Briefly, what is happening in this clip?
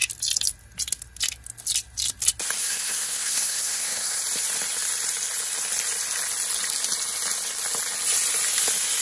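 Salmon pieces frying in hot oil in a nonstick frying pan.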